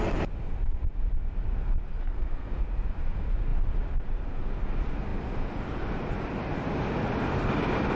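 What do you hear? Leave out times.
Airport apron background.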